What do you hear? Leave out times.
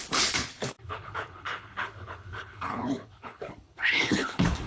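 A pet animal's noises and calls.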